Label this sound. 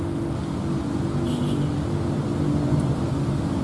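diesel locomotive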